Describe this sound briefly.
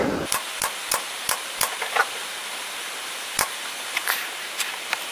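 Central Pneumatic 23-gauge pin nailer running on a 12-gram CO2 cartridge, firing sharp snaps. Five shots come in quick succession.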